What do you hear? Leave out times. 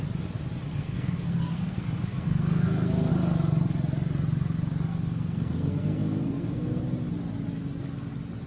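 A steady low engine rumble, like a motor vehicle running.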